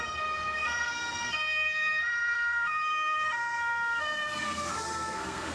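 Emergency vehicle's two-tone siren alternating between a high and a low note about every two-thirds of a second. It grows louder, peaks in the middle, then drops slightly in pitch and fades as the vehicle passes, over a steady low rumble of traffic.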